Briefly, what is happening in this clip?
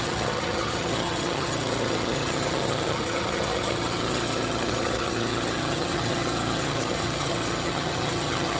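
Esteban 9-in-1 chopper-shredder-grinder running steadily under load, a loud continuous mechanical hum and whir as it grinds material into fine particles pouring from its outlet.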